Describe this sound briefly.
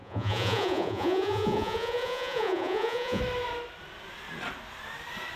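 Hand-held electric power tool running.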